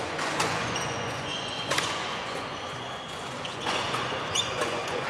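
Badminton rally: sharp racket hits on the shuttlecock every second or two, with sports shoes squeaking on the wooden court floor between them.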